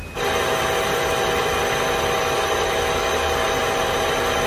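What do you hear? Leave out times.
Mitsubishi engine lathe drilling a small metal sleeve held in its three-jaw chuck, the drill fed from the tailstock under coolant.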